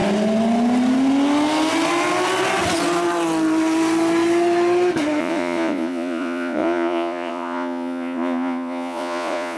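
Race car engine accelerating hard at full revs, its pitch climbing steadily for about three seconds, then several upshifts, each a sudden drop in pitch. Near the end another car's engine comes in at a steady pitch.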